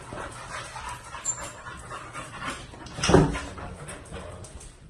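Pit bull panting faintly, with one short louder sound about three seconds in.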